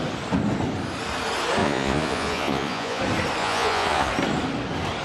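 Several 1/10-scale electric RC buggies racing together on an indoor track, their motors whining as the pitch rises and falls with the throttle, with a few short knocks. The sound carries the echo of a sports hall.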